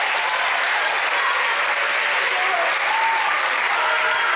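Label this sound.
audience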